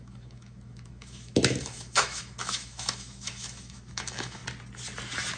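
Paper banknotes and a clear plastic binder pouch rustling and crinkling as the cash is handled. A knock comes about one and a half seconds in, then a run of short rustles.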